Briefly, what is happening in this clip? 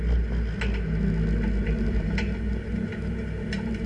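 Car driving slowly along a street: a steady low engine and road rumble with scattered rattles and clicks.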